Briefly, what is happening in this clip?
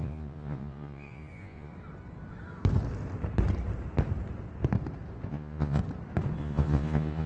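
Aerial fireworks exploding.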